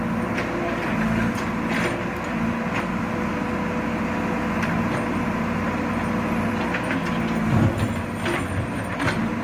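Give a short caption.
JCB 3DX backhoe loader's Kirloskar diesel engine running under load while the backhoe arm digs, its note rising and falling with the work, over a steady high hum. Scattered knocks and scrapes come from the bucket working soil and stones.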